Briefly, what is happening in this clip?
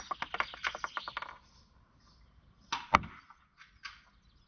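Walther P99 airsoft pistol firing 0.20 g BBs at small targets 12 m off.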